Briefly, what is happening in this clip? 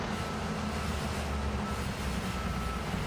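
MTA New York City bus engine running in street traffic, a steady low rumble.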